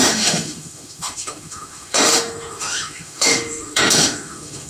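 Steel kitchen utensils clanking against each other about four times, each strike ringing briefly.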